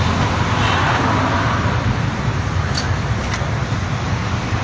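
Steady low rumble of motor vehicle noise, with a faint high whine from about two seconds in.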